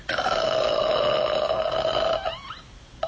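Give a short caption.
A woman's muffled, held high-pitched vocal sound, made with her hands over her mouth.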